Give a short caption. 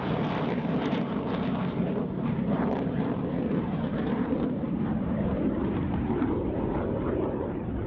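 Jet noise from a Saab 37 Viggen's single Volvo RM8 turbofan as the fighter flies a display overhead: a loud, steady, deep rumble.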